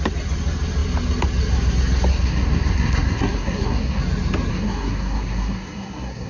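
Low rumble of a motor vehicle's engine running close by, dropping away about five and a half seconds in. A few sharp clicks and taps from the cardboard box being handled come over it.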